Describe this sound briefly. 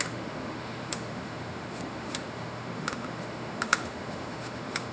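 Irregular small clicks and taps of hands handling the internal parts of an opened HP EliteBook x360 1030 G2 laptop during disassembly, over a steady low hum.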